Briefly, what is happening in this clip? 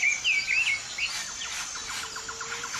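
Forest birdsong.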